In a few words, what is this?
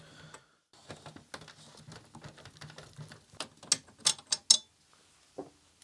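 screwdriver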